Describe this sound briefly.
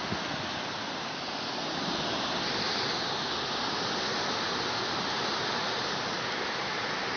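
Muddy floodwater rushing in a steady torrent through a canal's breached concrete sluice, the canal washed out by heavy rain.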